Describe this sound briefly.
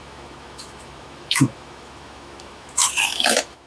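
A man biting into and chewing crispy fried pork by hand, close to the microphone.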